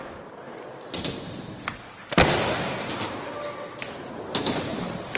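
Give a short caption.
Skateboards rolling over wooden ramps and concrete, with many sharp clacks and thuds of boards popping and landing, and a board sliding along a metal rail.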